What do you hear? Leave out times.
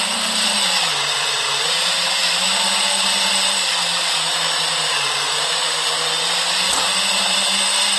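FPV quadcopter's brushless motors and propellers whining, the pitch rising and falling with the throttle, as heard by the quad's own onboard camera.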